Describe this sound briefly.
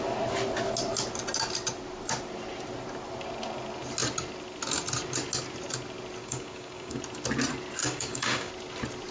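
Scattered light clicks and small rattles of hand assembly: small steel screws and nuts handled in a plastic parts tray and a screwdriver picked up and worked as an M4 screw and nut fix the ultrasonic sensor to the robot's aluminium chassis.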